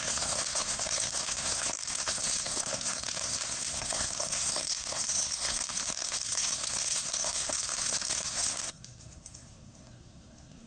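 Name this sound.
frying egg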